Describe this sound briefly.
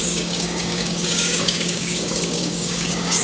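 Kitchen tap running water into a stainless-steel sink, a steady rush, with several short high-pitched chirps over it.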